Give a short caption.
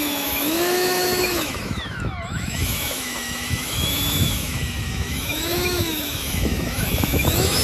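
12-blade 70 mm electric ducted fan on a 2150 kV motor and 6S battery, whining hard.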